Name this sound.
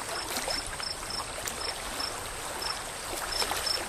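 boat water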